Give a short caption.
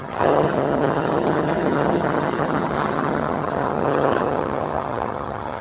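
Sea waves washing up the beach on an incoming tide, with wind rumbling on the microphone.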